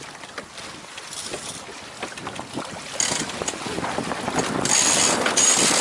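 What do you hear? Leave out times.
Water washing and splashing along the hull of a Beneteau First 20 under sail, with wind buffeting the microphone.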